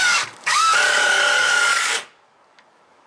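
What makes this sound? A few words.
power drill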